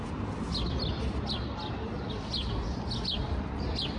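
A small bird chirping over and over in short falling chirps, one or two a second, some in quick pairs, over a steady low rumble of outdoor background noise.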